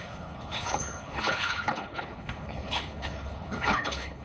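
Scattered metal clicks and knocks, with a brief ringing tone about one and a half seconds in, as a transmission sitting on a transmission jack is shifted and worked onto the engine's alignment dowels. A steady low hum of the shop runs underneath.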